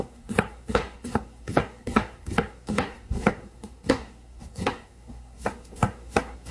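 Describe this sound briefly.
Kitchen knife slicing an onion thinly on a cutting board.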